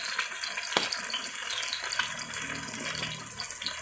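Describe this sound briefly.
Masala-coated fish steaks sizzling in oil on a dosa tawa.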